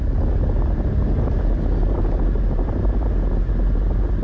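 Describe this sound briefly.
Steady low rumble of a vehicle driving along a road, with wind buffeting the microphone.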